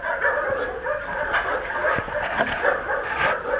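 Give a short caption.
Several shelter dogs in their kennels barking and yipping, many short overlapping barks one after another.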